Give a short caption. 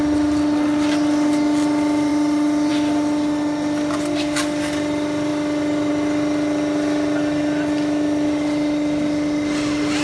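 Interlocking brick machine's motor running with a steady, even hum, with a few light knocks as the freshly pressed brick on its wooden pallet is handled.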